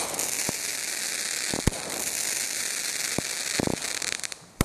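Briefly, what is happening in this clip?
Consumer fireworks going off.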